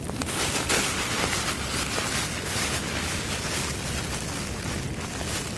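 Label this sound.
boiling pot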